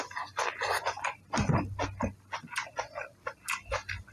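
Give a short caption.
Close-up chewing of a hand-eaten mouthful of rice and mushroom curry.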